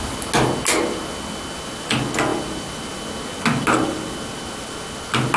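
Elevator car push buttons clicking as they are pressed and released: four pairs of sharp clicks about a second and a half apart. Nothing answers them: the car is stuck and does not move.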